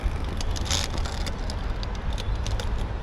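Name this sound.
carabiner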